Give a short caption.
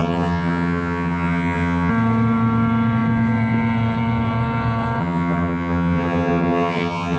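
Racing outboard motor on a speeding race boat, running flat out with a steady engine note.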